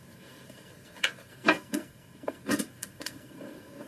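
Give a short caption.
Scattered light metallic clinks and knocks as a Ural motorcycle engine's crankshaft is turned and worked out through the crankcase opening by hand.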